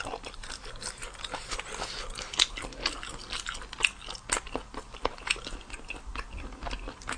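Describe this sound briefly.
Close-miked eating sounds: a woman sucking and chewing sea snail meat picked from the shells by hand, with many small irregular clicks and crackles.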